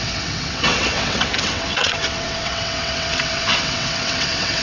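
A few short knocks and clicks over a steady low hum, the loudest knock about two seconds in, followed by a faint steady tone.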